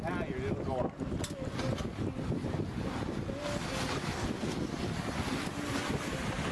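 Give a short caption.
Steady wind noise buffeting the microphone aboard a sailboat under way, with the wash of water along the hull.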